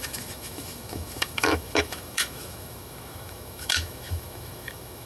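A handful of short, sharp clicks and light knocks, about seven, bunched between one and four seconds in, the loudest about halfway through. They come from the plastic cover and metal housing of a power wheelchair's swing-away joystick mount being handled and worked loose on a bench.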